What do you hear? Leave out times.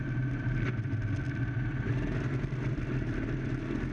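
Citroën 2CV autocross car's flat-twin engine running hard under racing load, heard from inside the cockpit. Its note holds steady, with small rises and falls as the throttle comes and goes.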